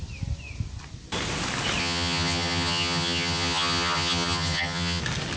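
Sticks being shifted and rustled in a small wood fire. About a second in, the sound changes to a steady hiss with scattered sharp pops, the wood fire crackling under a flat stone cooking slab. A few faint bird chirps can be heard.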